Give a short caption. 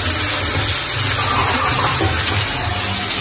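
Masala paste hitting hot oil and cumin seeds in a kadhai.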